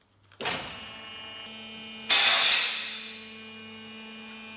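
Two-post vehicle lift's hydraulic pump motor running with a steady hum, starting abruptly under a second in. About two seconds in, a louder surge of hiss comes in and fades over about a second.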